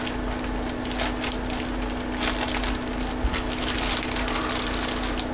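Room tone: a steady low electrical hum, with faint rustling and a few light clicks scattered through it.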